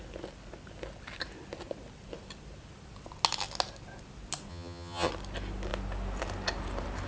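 Close-miked eating: a shrimp being bitten and chewed, with wet mouth clicks and a cluster of crunchy bites about three seconds in. A low steady rumble comes up about five seconds in.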